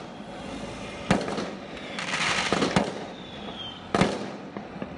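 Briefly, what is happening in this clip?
Fireworks going off around a neighbourhood: scattered cracks and bangs.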